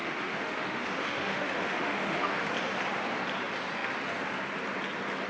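Audience applauding, a steady patter of clapping hands, with voices underneath.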